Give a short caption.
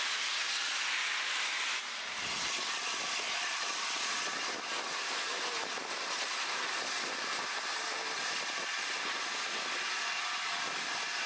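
LNER Peppercorn A1 No. 60163 Tornado, a three-cylinder 4-6-2 steam locomotive, pulling away from a stand with a loud, steady hiss of steam as it and its coaches run past over the rails.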